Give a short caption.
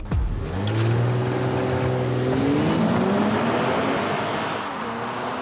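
BMW 540i Touring's 3.0-litre turbocharged straight-six accelerating hard as the car drives away.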